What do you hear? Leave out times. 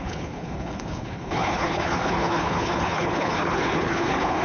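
Case IH Steiger 715 Quadtrac's 16-litre two-stage-turbo diesel engine running steadily. The sound dips slightly.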